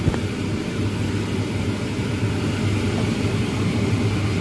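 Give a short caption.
Steady low mechanical hum over a noisy hiss.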